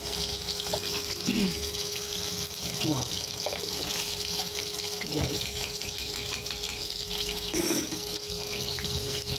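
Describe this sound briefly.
Hot oil sizzling steadily as small balls of food deep-fry in a pan, with a faint steady hum underneath and a few scattered clicks.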